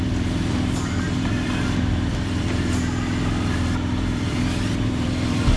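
Piper Archer III's four-cylinder Lycoming engine and propeller droning steadily in flight, heard from inside the cabin. Shortly before the end the drone suddenly becomes louder and deeper.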